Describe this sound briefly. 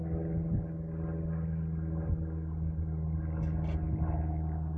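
Red mason bee chewing its way out of its cocoon.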